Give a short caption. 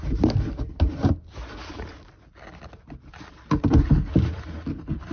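Paper towels rustling and scraping.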